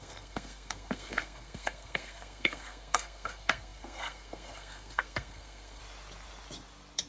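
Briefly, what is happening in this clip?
Wooden spatula scraping and tapping steamed rice out of a perforated metal colander into a cooking pot: a run of light clicks and scrapes.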